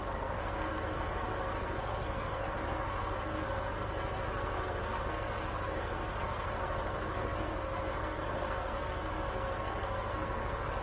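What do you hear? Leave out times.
Kohler 17 hp diesel engine of a Wood-Mizer LT15 portable sawmill running steadily.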